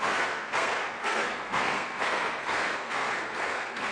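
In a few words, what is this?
audience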